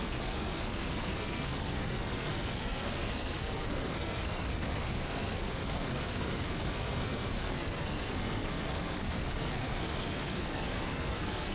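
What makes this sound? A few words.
TV static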